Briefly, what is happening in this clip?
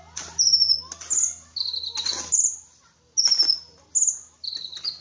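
Caged sunbird singing.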